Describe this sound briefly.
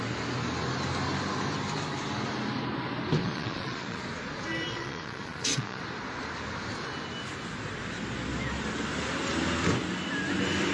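Steady city street traffic noise: car engines and tyres on the road.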